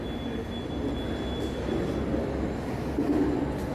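Steady low rumble of a large indoor hall's background noise, with faint voices of other people in the distance.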